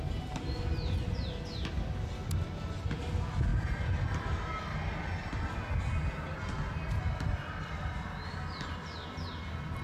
Walking into the sports complex
Guatemala, 10 July 2010